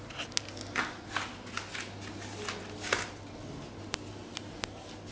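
Soft rustles and light taps of hands, clothing and bare feet against a yoga mat during a massage stretch, coming in short scattered bursts, with a few sharp clicks and a faint steady hum underneath.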